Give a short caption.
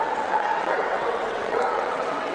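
Dogs barking again and again over steady crowd chatter in a large hall.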